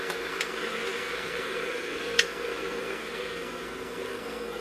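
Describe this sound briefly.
A small electric case-prep machine runs steadily.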